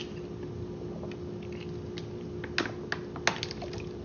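A person drinking from a thin plastic water bottle: small swallowing clicks and the crackle of the plastic, sharper and more frequent in the second half.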